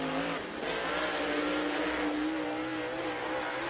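Dirt late model race car's V8 engine running hard on a qualifying lap. The engine note dips briefly about half a second in, then holds steady.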